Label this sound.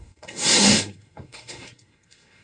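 cordless drill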